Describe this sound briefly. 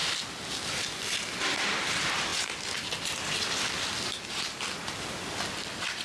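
Disposable nappy crinkling and rustling in irregular bursts as hands rub over a baby's hips and legs.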